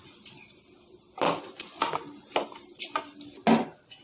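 Plates knocking and clinking against each other and the counter as a cake is turned over from one plate onto a serving plate. There are about five or six sharp knocks, starting about a third of the way in; the first and the last are the loudest.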